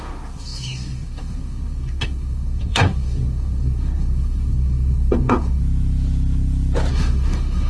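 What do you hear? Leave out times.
Scattered knocks, taps and light clatter of objects being handled on closet shelves.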